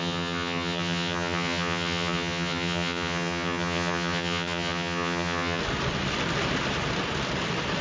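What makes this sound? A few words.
rain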